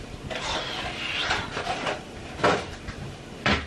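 Kitchen clatter as a dishwasher is loaded: light clinking, then two sharp knocks about a second apart near the end.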